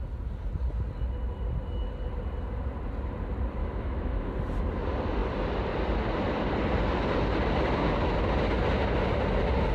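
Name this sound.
subway train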